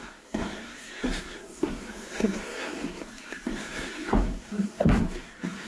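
Footsteps on a wooden plank walkway: a series of irregular thuds and knocks, the loudest two about four seconds in.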